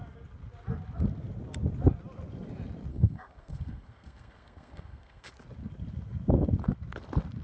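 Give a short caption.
Irregular low rumble of wind on the microphone.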